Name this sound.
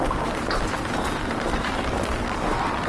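footsteps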